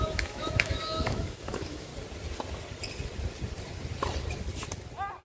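Doubles tennis on a hard court: players' and onlookers' voices and calls, with a few sharp knocks of racquet on ball, over a low steady rumble. The sound cuts out briefly near the end.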